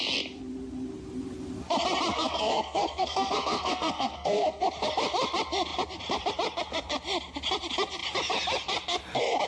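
Several voices laughing together in quick, repeated peals, starting about one and a half seconds in. These are the possessed cabin objects of Evil Dead 2, led by the mounted deer head, with Ash joining in.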